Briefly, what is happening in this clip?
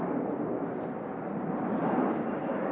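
Jet noise from four twin-engine F/A-18 Hornets flying past in close formation.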